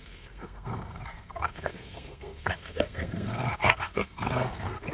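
Neapolitan mastiff making a run of short, irregular throaty noises as it rolls on its back in the grass, excited and happy in play.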